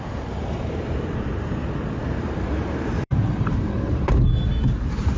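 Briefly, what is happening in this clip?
Steady traffic and road noise that slowly grows louder.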